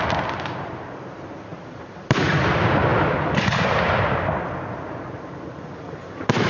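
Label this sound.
fireworks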